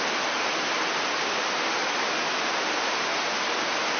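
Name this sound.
stream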